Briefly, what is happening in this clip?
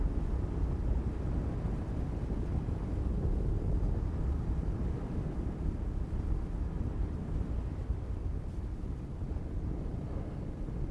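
Royal Enfield Interceptor 650's parallel-twin engine and exhaust running steadily under way, picked up by a helmet camera, with a dense low rumble and an engine note that shifts a little in pitch along the way.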